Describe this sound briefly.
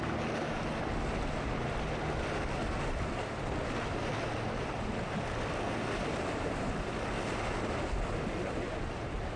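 Single Yamaha outboard motor on a small Monark fishing boat running through choppy water, a low steady engine hum under the rush and splash of spray and waves, with wind buffeting the microphone.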